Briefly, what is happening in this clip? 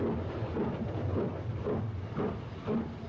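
BR Standard Class 4 4-6-0 steam locomotive with a double chimney working a train.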